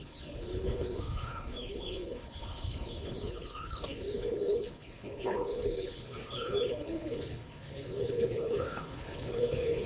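Birds calling: a low cooing repeated about once a second, with short higher chirps and whistles over it.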